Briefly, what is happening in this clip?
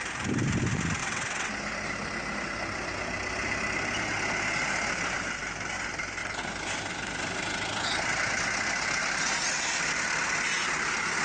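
Hino Dutro dump truck's diesel engine running at low speed, a steady hum.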